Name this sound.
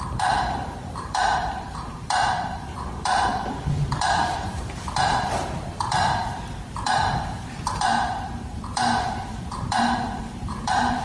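clock ticking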